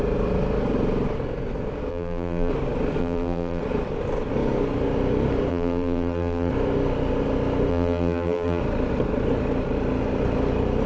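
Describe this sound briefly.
BMW G 310 GS's single-cylinder engine running at fairly steady revs while the motorcycle is ridden along a rough village road, heard from the rider's seat.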